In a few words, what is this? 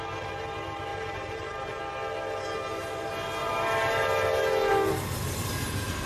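freight train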